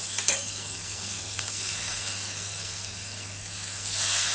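Shredded cabbage, carrot and peas sizzling in a metal kadhai as they are stir-fried with a steel spatula. The spatula scrapes the pan a couple of times about half a second in, and the sizzle swells near the end.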